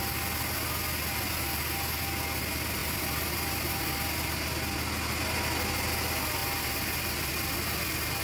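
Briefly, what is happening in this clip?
Band sawmill running steadily while its blade cuts through a large trembesi (rain tree) log, a constant machine noise with no pauses.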